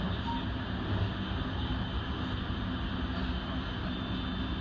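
JR West 223 series electric train running at speed, heard from inside at the front of the train: a steady rumble of wheels on rail with a constant low hum and a faint high tone.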